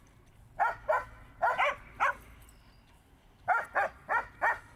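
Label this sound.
dog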